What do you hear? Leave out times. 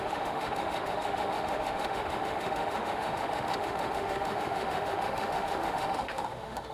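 Singer electric sewing machine stitching a straight seam at a steady speed, an even rapid needle rhythm over the motor's hum.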